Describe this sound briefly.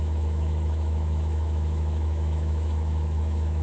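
Steady motor drone.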